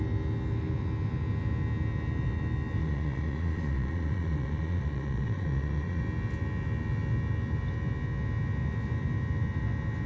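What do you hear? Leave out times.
Inside the cabin of a Boeing 737-800 climbing after takeoff.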